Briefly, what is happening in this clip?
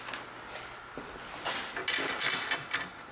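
Small metal hardware clinking and rattling at an irregular pace as bolts, fender washers, flat washers and nuts are handled and started by hand, fastening tines to a dethatcher tine bar.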